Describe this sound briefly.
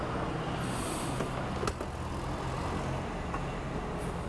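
Vehicle engine noise with road traffic.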